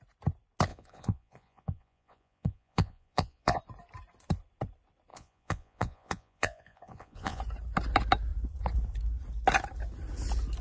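Dry wood cracking and knocking in quick, irregular sharp strokes, about two or three a second, as firewood is broken up for a campfire. From about seven seconds in, wind rumble on the microphone runs under more knocks.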